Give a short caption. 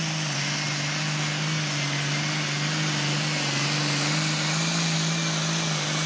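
Limited Pro Stock pulling tractor's turbocharged diesel engine running flat out under load as it drags the weight-transfer sled.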